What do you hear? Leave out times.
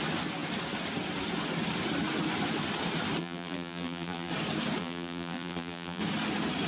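Heavy hailstorm: hailstones and rain pelting roofs and paving in a dense, steady hiss that does not let up.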